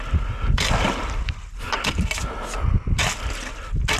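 Several sharp knocks and crunches of ice and snow as a trap pole is worked in a frozen-over hole in pond ice.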